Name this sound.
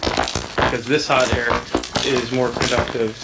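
voices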